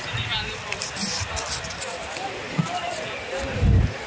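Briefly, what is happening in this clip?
Voices chatting in the background.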